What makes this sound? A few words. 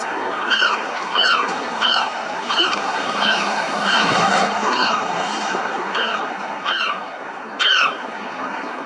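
bird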